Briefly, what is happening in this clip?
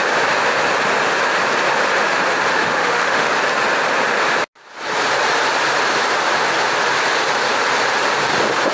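Steady, loud rushing water noise.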